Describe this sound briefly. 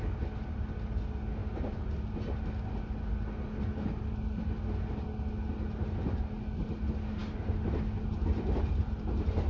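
JR East 205 series electric train running, heard inside the car directly above its line breaker: a steady low running rumble with a hum, and wheels clicking over rail joints.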